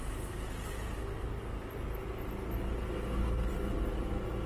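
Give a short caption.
Road traffic on a city street.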